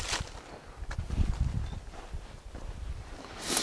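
Footsteps and rustling on grass and dry leaves, with an irregular low rumble.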